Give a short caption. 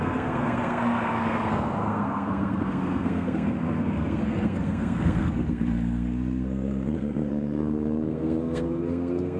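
Motorcycle engine heard from the moving bike, with wind noise over the microphone.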